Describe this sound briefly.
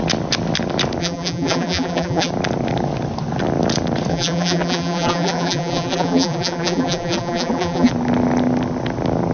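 Kitten purring steadily while suckling on its own toes as if nursing.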